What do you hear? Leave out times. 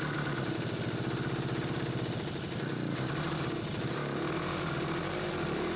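Soviet IZh motorcycle's two-stroke engine idling steadily with the enricher switched off, running on cold without stalling.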